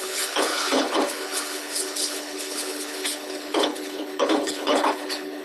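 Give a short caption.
Scattered knocks and clinks of a truck wheel being hung on the rear hub and its lug nuts started by hand, over a steady low hum.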